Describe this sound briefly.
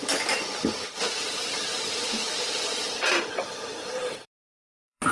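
Metal spatula clinking and scraping in an aluminium kadai over a steady low sizzle of frying.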